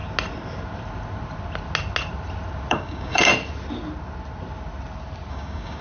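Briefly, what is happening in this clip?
Wooden clacks and taps as small wooden handle pieces and a hand tool are handled and set down on a wooden workbench.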